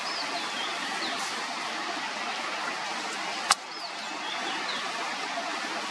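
Steady outdoor background hiss with a few faint, short, high chirps, and a single sharp click about three and a half seconds in.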